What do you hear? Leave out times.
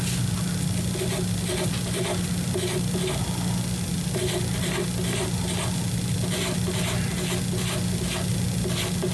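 Pencil sketching on paper.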